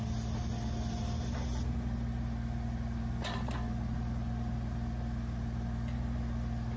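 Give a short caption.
Caterpillar 301.6 mini excavator's three-cylinder diesel engine running steadily as the arm, bucket and slew are worked.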